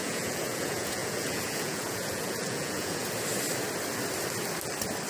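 Steady rushing hiss of rain falling together with a river running over rocks close by. A couple of faint ticks come about four and a half seconds in.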